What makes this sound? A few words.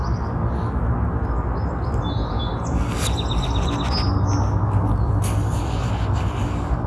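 songbird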